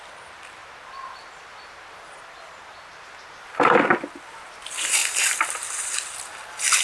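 A handful of potatoes dropped into a plastic bucket with one loud knock about four seconds in, followed by dry rustling and crackling as potato stalks and grass are pulled and handled.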